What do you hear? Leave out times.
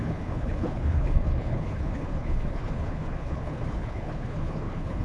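Bus engine and road noise heard from the driver's seat while driving: a steady low rumble.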